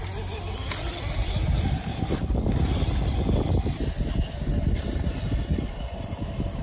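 Scale RC crawler (MN99S Defender 90) driving: its electric motor and gears whir while its tyres crackle over grass and sandy ground, loudest between about two and four seconds in.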